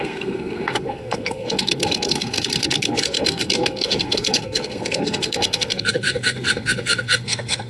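Bench chisel paring out a notch in a wooden block: a fast run of short scraping cuts through the wood. About five and a half seconds in it gives way to a block plane taking quick strokes to chamfer the edge of a small block.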